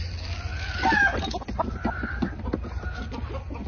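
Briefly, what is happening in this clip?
Chickens clucking.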